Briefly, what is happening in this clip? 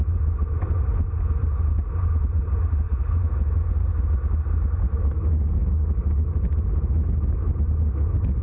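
Loud, steady wind rumble buffeting the microphone of a handlebar-mounted camera on a road bike descending at speed, with tyre and road noise underneath.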